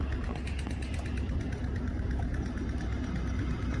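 Engine of a tracked rice combine harvester running steadily as the machine moves along.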